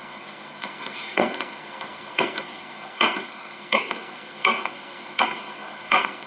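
Knife cutting down through a whole baked pumpkin filled with melted cheese: a run of sharp crunches as the blade saws through the baked rind, roughly one every three-quarters of a second, beginning about half a second in.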